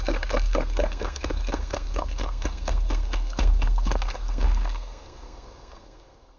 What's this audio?
Sound effects > Objects / House appliances
FOODPour-Blue Snowball Microphone, CU Soda Nicholas Judy TDC
A soda pouring.
Blue-brand, Blue-Snowball, foley, pour, soda